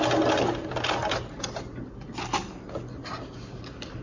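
Domestic sewing machine stitching rickrack trim onto a cloth diaper in a fast run of needle strokes for about the first second and a half. It then dies down to a few faint, sparse clicks.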